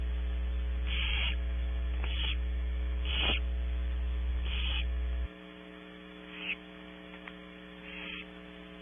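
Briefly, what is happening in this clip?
Barn owl nestlings' begging calls.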